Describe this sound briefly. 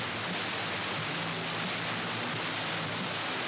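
Steady rush of wind and churning wake water behind a moving wakesurf boat, with the boat's engine humming low underneath.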